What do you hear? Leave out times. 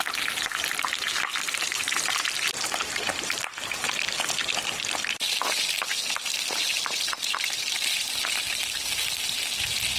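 Stone pestle pounding chilies in a stone mortar.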